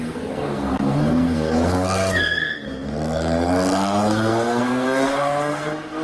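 Volkswagen Polo GT's engine and exhaust revving under acceleration: the note rises and falls, with a brief high note about two seconds in, then climbs steadily in pitch for about four seconds before cutting off abruptly near the end.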